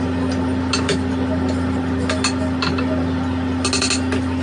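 A serving spoon lightly clinking and tapping against a metal pan and plate as cooked bulgur wheat is dished out: a few scattered taps, then a quick run of clicks near the end, over a steady low hum.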